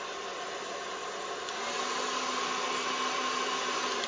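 Remington hair dryer running: a steady rush of air over its fan motor's hum. A faint click comes a little before halfway, after which it runs slightly louder.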